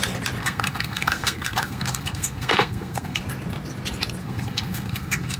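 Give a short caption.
Someone eating: chewing and mouth noises with scattered clicks and knocks of utensils and dishes, irregular throughout.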